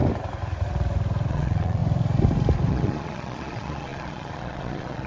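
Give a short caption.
Muddy floodwater rushing through a breach beside a low brick embankment wall.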